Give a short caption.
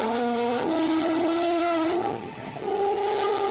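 Concrete electric pole scraping over the steel rear edge of a tractor trailer as it is slid off, squealing in long held tones that jump up and down in pitch.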